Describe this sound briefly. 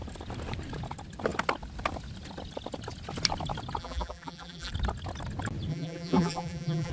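Chickens clucking, with scattered light clicks and taps from hand tools on the machine.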